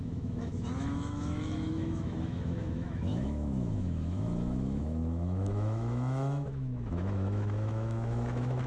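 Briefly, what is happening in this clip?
Mazda RX-7's 13B rotary engine revving up and down hard under throttle.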